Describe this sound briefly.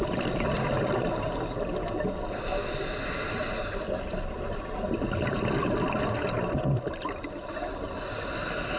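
Scuba diver breathing through a regulator underwater.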